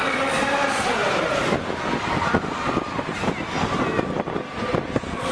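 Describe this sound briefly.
Wind rushing and buffeting on the microphone of a camera carried round on a spinning chair-swing ride.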